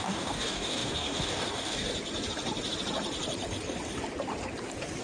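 A spinning reel being cranked to wind in line, ticking lightly, over water sloshing against breakwater rocks.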